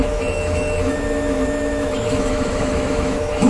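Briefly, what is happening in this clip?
Alfawise U10 3D printer running a print: its stepper motors whine in short notes that change pitch as the print head moves, over a steady fan hum. A few sharp clicks stand out along the way.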